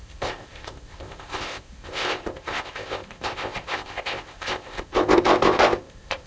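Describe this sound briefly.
Repeated scraping strokes of a tool over a beehive's debris tray, clearing out fallen debris and dead bees.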